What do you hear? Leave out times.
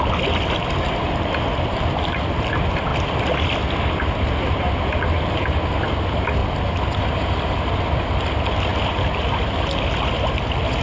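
Choppy river water lapping and splashing against a kayak's hull, with scattered small sharp splashes and drips over a low, steady rumble.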